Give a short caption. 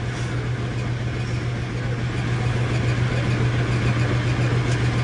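A steady low motor hum with an even hiss over it, unchanging throughout.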